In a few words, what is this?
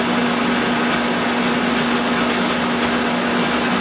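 machine hum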